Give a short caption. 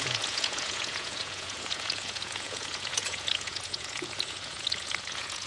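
Green banana chunks deep-frying in bubbling oil in a wok: a steady sizzle full of small crackles, growing gradually fainter.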